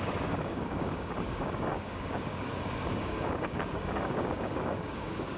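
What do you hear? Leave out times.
Diesel engine of heavy earthmoving machinery running loud and steady, its pitch wavering up and down as the revs change under load.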